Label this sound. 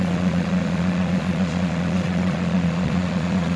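hum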